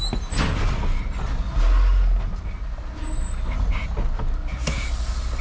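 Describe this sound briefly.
Truck engine running steadily to power the Hiab 102 loader crane.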